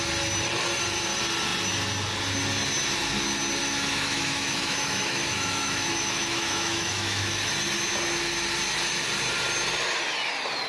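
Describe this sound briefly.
Electric long-reach drywall sander running while sanding a plaster ceiling: a steady motor hum with a high whine.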